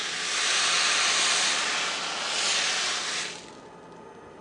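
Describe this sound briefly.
Water from a wet scouring sponge hissing into steam on a hot electric stove hotplate.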